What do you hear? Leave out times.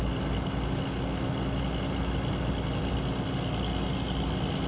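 The International boom truck's DT 366 diesel engine running steadily, powering the aerial boom as it is operated.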